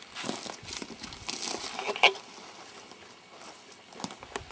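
Irregular crackling and rustling with scattered sharp clicks. The loudest is a short, sharp sound about two seconds in.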